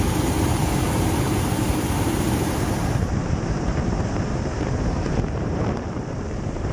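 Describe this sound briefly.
Steady helicopter engine and rotor noise mixed with wind rushing past the open door, heard from aboard the helicopter.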